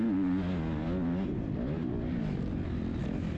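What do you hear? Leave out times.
Motocross bike engine recorded on board, revving up and down again and again as the rider accelerates and backs off around the track.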